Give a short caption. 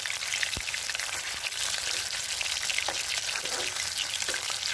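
Semolina-coated fish pieces frying in hot oil in a kadhai, sizzling and crackling steadily, with a few light knocks.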